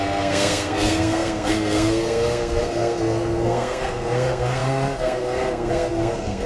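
Off-road 4x4's engine running under load through soft dune sand, its pitch rising and falling as the throttle changes.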